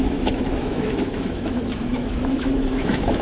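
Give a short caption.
1994 Specialized Stumpjumper FSR mountain bike ridden along a dirt trail: tyre rumble and wind on the microphone, with a steady buzz throughout and scattered short clicks and rattles over bumps.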